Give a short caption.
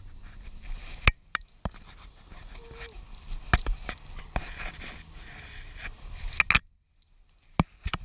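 Handling noise on a GoPro being nosed and brushed by a dog: a stream of sharp clicks, knocks and rubbing against the camera housing.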